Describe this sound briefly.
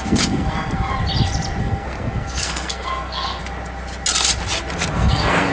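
A shovel scraping and scooping soil in a wheelbarrow.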